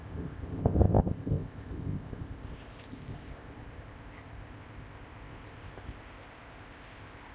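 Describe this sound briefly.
Steady rush of water falling down the walls of a 9/11 Memorial reflecting pool.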